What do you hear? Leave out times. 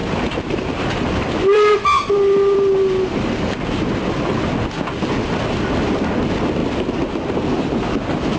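Steam locomotive V-820 running along the line, heard close up from its side.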